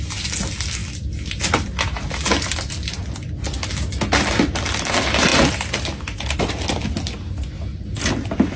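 Clear plastic packing wrap crinkling and rustling as it is pulled out of a leather tote bag, in irregular bursts with a few sharp crackles, loudest a little past the middle.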